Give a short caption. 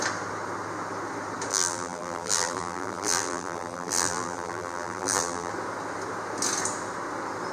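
Wrench and socket ratchet clinking on the mounting bolts through an aluminum jon boat's transom as they are tightened.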